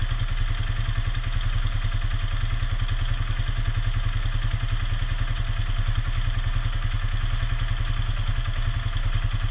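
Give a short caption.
ATV engine idling steadily with a low, even drone.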